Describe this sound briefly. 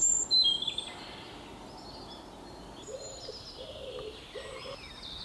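Wild birds calling.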